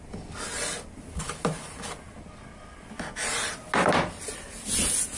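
Hands rubbing and sliding sheets of puff pastry on a floured wooden board, with soft scraping strokes. About three and a half seconds in, a kitchen knife knocks sharply on the wooden board.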